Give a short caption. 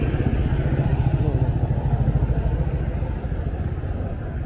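Motorbike engine idling close by.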